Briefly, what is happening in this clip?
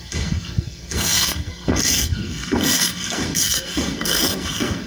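Steel trowel scraping and smoothing wet cement mortar.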